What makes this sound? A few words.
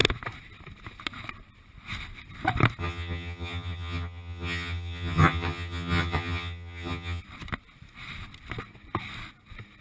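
tyre flip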